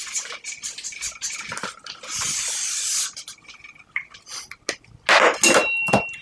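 Felt-tip marker writing on paper, a soft scratching hiss that is densest for about a second, then a few sharp knocks on the tabletop, one with a brief high ring, as a ruler is picked up.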